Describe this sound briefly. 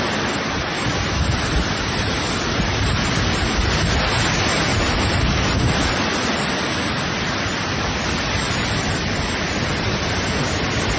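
Hurricane wind and heavy rain lashing trees, a steady rushing noise with gusts buffeting the microphone in low rumbles.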